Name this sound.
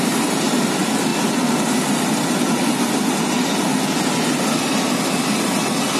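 reversing alarm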